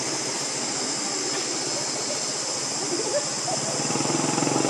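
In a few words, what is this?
engine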